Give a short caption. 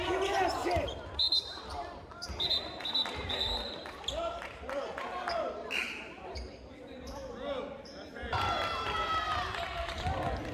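Basketball game sound in a gymnasium: a basketball bouncing on the hardwood court amid indistinct voices of players and spectators, all echoing in the hall.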